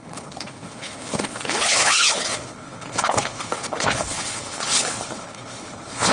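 A zipper drawn in one long pull, rising in pitch, followed by a few short, sharp strokes, the loudest one near the end.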